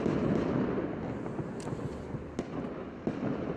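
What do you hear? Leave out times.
Bluenight fireworks cake firing.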